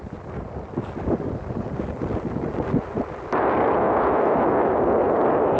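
Wind buffeting the microphone: irregular low thumps over a rush of noise, jumping suddenly to a louder, steady roar of wind noise about three seconds in.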